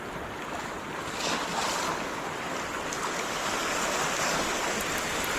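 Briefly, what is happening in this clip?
Small waves washing against a rocky shoreline.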